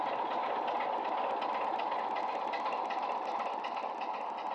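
Sound-fitted OO gauge model of a Class 27 diesel locomotive running past, its DCC decoder playing a recorded Class 27 diesel engine through a small onboard speaker: a steady, loud engine note with a fine rapid ticking beat and no deep bass.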